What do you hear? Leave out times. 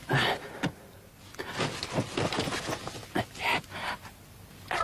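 Handling noises: scattered clicks, knocks and short rustles as a man moves things about an office desk.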